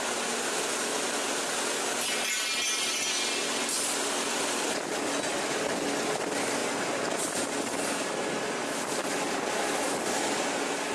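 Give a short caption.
Steady industrial noise of a hot forging press at work on a glowing ingot.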